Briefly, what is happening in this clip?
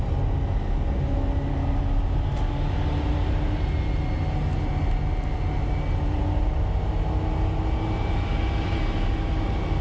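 Steady low rumble of a car's engine and tyre noise heard from inside the cabin while driving at highway speed.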